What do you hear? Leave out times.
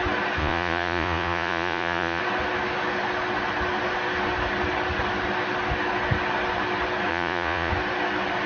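Steady background hum and hiss, even throughout, with one faint tick late on.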